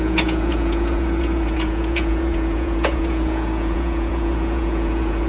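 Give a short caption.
Bobcat E10z mini excavator's diesel engine running steadily.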